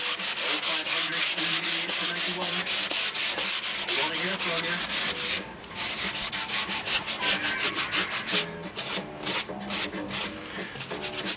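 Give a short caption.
Sandpaper rubbed by hand in quick back-and-forth strokes along a wooden Telecaster neck, smoothing its reshaped V profile before it is lacquered.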